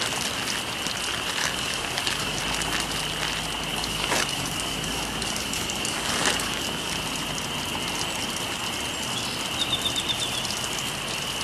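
Steady outdoor background with a constant high hiss. A couple of faint clicks come about 4 and 6 seconds in, and a short run of quick, high chirps about 9 seconds in.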